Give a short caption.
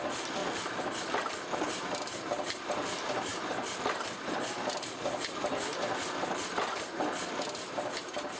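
Platen letterpress printing press running, its moving parts clattering in a steady repeating rhythm as sheets are hand-fed for debossing.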